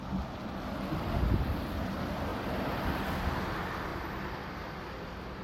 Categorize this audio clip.
Sound effects > Vehicles